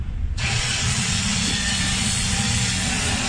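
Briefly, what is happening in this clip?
Handheld electric circular saw cutting through a plywood sheet.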